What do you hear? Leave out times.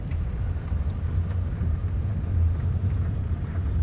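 Steady low rumble of a car driving slowly, heard from inside the cabin: engine and road noise.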